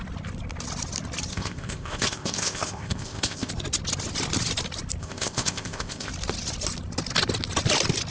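Close-miked slurping and chewing of Maggi instant noodles: a dense run of wet mouth clicks and smacks, with a few louder noises near the end.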